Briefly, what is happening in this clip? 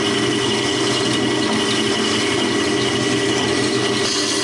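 Sandpaper held by hand rubbing against a silverberry wood goblet spinning on a wood lathe: a steady hiss of sanding over the lathe's even running hum.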